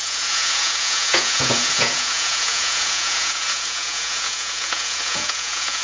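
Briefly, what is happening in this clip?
Ground pork with chopped green onion sizzling as it is stir-fried in a nonstick frying pan. A wooden spoon scrapes and knocks against the pan a few times.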